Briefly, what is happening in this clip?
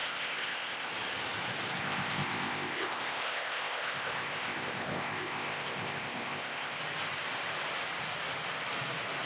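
Model train cars rolling past on metal track, giving a steady mechanical rattle and whir of wheels and running gear.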